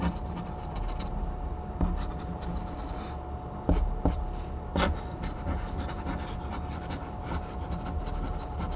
Sound effects > Objects / House appliances
OBJWrite-Blue Snowball Microphone, MCU Quill, Pen, Writing Nicholas Judy TDC
A quill pen writing.